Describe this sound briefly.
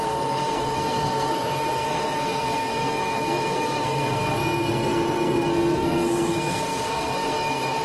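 Light aircraft's engine and propeller heard from inside the cockpit, running loud and steady with a constant whine over a rushing noise as the plane rolls along the runway.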